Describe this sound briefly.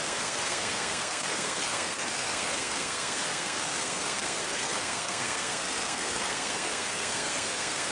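HVOF (high-velocity oxy-fuel) thermal spray gun firing: a loud, steady hiss from its flame jet while it spray-coats the part.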